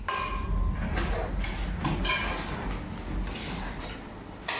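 Metal clicks and clunks of an Action 2 manual wheelchair's parts being fitted and handled, as an armrest is seated and a footrest picked up: five or so separate sharp knocks about a second apart, some with a brief metallic ring, the loudest near the end.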